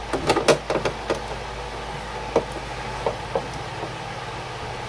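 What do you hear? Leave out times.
Irregular clicks and light knocks of a ratchet and hand tools against a car door's sheet-metal inner panel as the door handle's fasteners are snugged.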